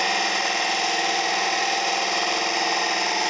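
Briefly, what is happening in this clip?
A parting tool cutting into a wooden bowl blank spinning on a wood lathe: a loud, steady scraping cut over the lathe's steady whine, shaping a wedge-shaped recess for the chuck jaws.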